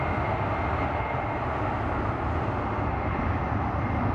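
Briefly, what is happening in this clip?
Boeing 767-300's twin turbofan engines spooling up to take-off thrust.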